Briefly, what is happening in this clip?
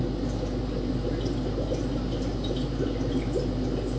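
Steady low hum of aquarium air pumps, with water dripping and trickling in the tanks.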